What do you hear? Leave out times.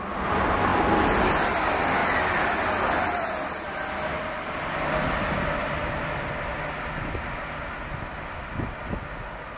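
Diesel freight locomotives running as they approach: a Class 59 hauling a loaded stone train and a Class 66, both with EMD two-stroke diesel engines, under a steady low rumble.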